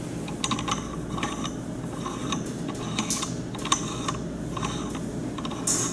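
Irregular light clicks and taps over a steady low hum, with a short rustle near the end.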